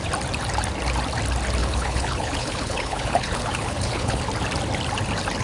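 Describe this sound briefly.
Shallow stream running over pebbles and small snags of twigs and leaves: a steady trickling rush of water.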